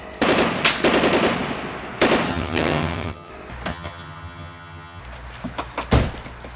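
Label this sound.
gunfire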